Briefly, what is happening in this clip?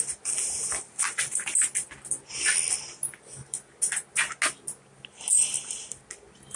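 Dog claws clicking and tapping on a bare concrete floor as dogs walk about, in irregular runs of sharp ticks, with a few brief rustles between them.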